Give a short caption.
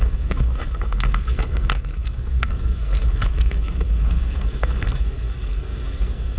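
Toyota Land Cruiser 120 rally car heard from inside the cabin while driving a rough dirt track.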